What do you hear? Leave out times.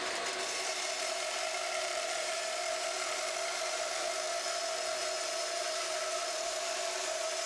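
Bandsaw resawing a dry block of spalted maple held against a jig fence, the blade cutting steadily down through the wood. The saw gives an even hum with a constant cutting hiss over it.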